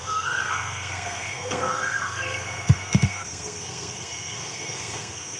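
Outdoor rural ambience: a steady high-pitched insect drone, two whistled bird calls that rise and then hold in the first two seconds, and three short knocks about three seconds in.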